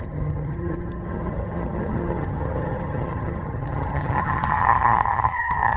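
Car engine running hard with a steady low rumble; about four seconds in the tyres begin to squeal in a skid, the squeal sliding down in pitch and lasting to near the end.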